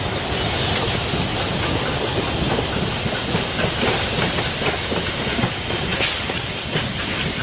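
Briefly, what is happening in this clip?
Steam rack-railway locomotive passing close by: a steady hiss of escaping steam.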